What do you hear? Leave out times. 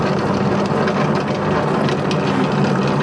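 Small drill running with a 2 mm bit, boring side-dot holes into the edge of a guitar fretboard.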